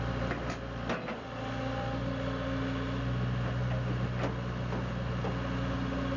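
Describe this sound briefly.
Sumitomo S160 tracked excavator's diesel engine running while the hydraulic boom and bucket are worked, its note changing several times as the load comes on and off. A few short sharp knocks come from the moving arm.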